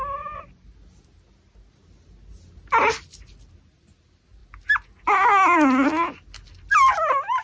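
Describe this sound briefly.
Pomeranian whining in a series of drawn-out, wavering calls that rise and fall in pitch, about eight in all with pauses between them. There are also a couple of short sharp clicks.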